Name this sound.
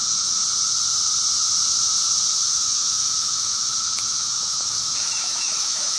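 cicadas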